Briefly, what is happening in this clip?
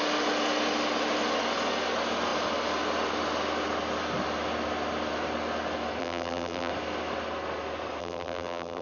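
John Deere 310 backhoe loader's diesel engine running under load as it pushes snow with its front bucket.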